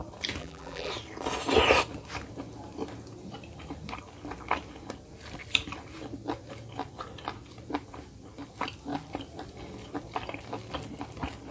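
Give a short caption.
Close-up mouth sounds of a person biting and chewing chicken curry and rice eaten by hand: a steady run of small wet clicks and crunches.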